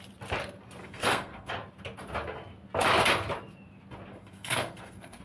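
Leaves and twigs of a small citrus tree rustling and brushing as hands push in among the branches, in several short bursts, the longest about three seconds in.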